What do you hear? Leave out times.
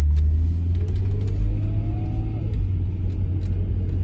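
Steady low rumble of a 2001 Volkswagen Eurovan Westfalia driving, heard from inside the cabin: road and engine noise that starts abruptly a moment in, with a couple of clicks just after it begins.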